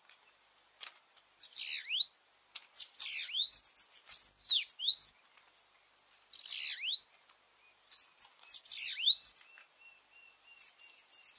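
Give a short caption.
Bananaquits singing.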